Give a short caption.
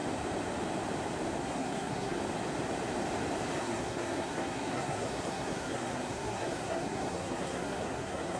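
Heavy ocean surf breaking on a sandy beach: a continuous rush of waves.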